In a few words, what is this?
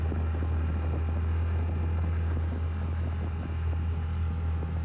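engine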